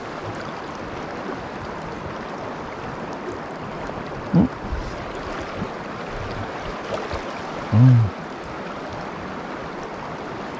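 Fast, choppy river current rushing steadily. A short hum of a man's voice comes about seven and a half seconds in.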